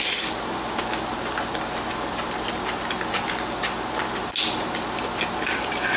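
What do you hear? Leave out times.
Close-miked eating: quiet chewing of baked macaroni and cheese, with scattered soft mouth clicks.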